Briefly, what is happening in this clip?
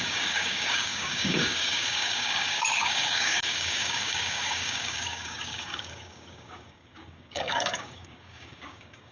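Spice paste frying in oil in a saucepan, a steady sizzle with a couple of sharp spatula knocks against the pan.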